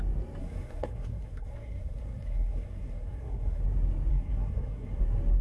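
Car interior noise from a windscreen-mounted dashcam: a steady low engine and road rumble as the car pulls away from walking pace and speeds up to about 17 mph, with a single sharp click about half a second in.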